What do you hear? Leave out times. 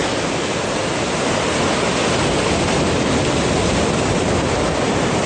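Small sea waves breaking and washing in the shallows.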